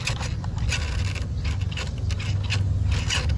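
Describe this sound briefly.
Radio-controlled scale Land Rover Defender D90 truck crawling through wet mud: a steady low drone from its drivetrain under many sharp wet clicks and splats as the tyres churn the muck.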